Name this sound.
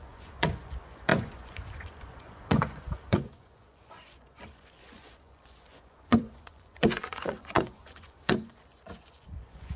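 hatchet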